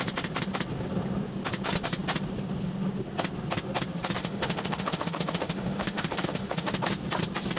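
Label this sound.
staple gun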